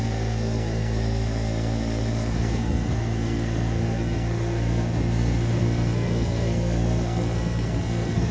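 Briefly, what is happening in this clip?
Honda Tact scooter's small single-cylinder engine running steadily under load while climbing a mountain road, with wind and road noise.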